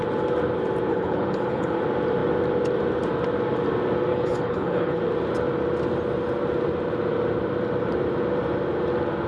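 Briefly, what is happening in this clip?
Steady hum inside a car's cabin with the engine running, carrying a few held tones, with a few soft clicks and crinkles of a paper food wrapper.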